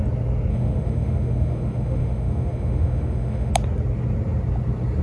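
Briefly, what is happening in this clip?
Steady low background hum and rumble.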